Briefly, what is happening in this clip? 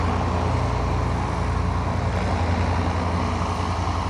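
Zeppelin NT's piston engines and propellers running with a steady drone as the airship hovers low for landing.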